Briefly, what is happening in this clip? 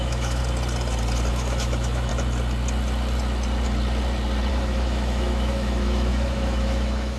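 Diesel engine of heavy earthmoving equipment running steadily.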